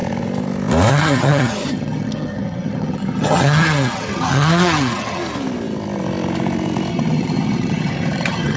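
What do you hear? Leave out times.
Small two-stroke chainsaw, a New West 628, cutting into a sengon trunk: the engine revs up and drops back in several short blips.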